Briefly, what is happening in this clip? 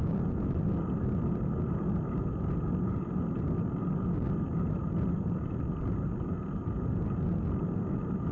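Steady low rumble of wind buffeting and tyre noise on the microphone of a bike-mounted action camera while cycling on asphalt.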